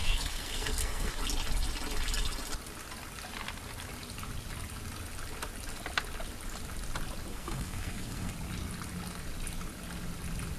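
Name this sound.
water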